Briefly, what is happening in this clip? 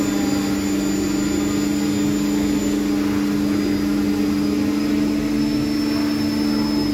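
Felder CF 731 combination machine's 315 mm circular saw running free with no cut: a steady motor hum and a high whine.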